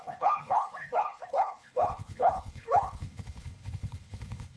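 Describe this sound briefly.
A zebra calling.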